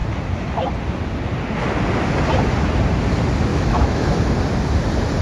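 Ocean surf breaking and washing up the beach in a steady rush, a little louder from about two seconds in, with wind rumbling on the microphone.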